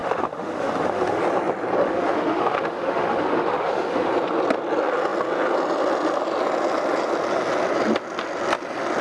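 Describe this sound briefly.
Skateboard wheels rolling over concrete and asphalt, with sharp clacks now and then as the board is popped and lands.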